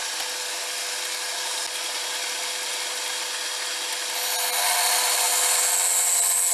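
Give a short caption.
Wood lathe running steadily with a motor hum as a wooden blank spins.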